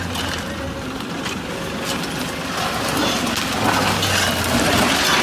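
Mahindra Bolero's diesel engine running low as the SUV crawls over rough dirt through scrub, with rustling and crunching of dry brush, loudest about two and a half to four and a half seconds in.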